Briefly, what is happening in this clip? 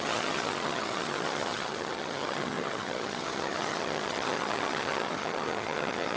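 Steady rush of wind and choppy sea water heard from a boat on open water, with gusts buffeting the microphone in irregular low rumbles.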